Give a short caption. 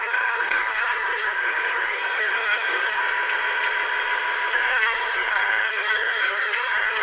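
Sound decoder in a Dapol OO gauge Class 59 model locomotive playing its diesel engine sound through the model's tiny speaker as it runs, thin and without bass.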